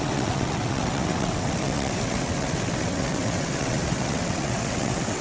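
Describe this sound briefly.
Twister Falls on Eagle Creek: a large volume of white water pouring down a twisting rock chute, making a loud, steady rushing roar.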